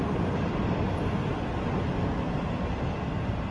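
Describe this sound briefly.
Steady low rumble of factory machinery noise.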